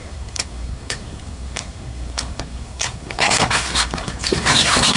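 Paper pages of a softcover workbook being turned, with a sharp flick about every half second. From about three seconds in, this gives way to a denser rustle of pages being handled.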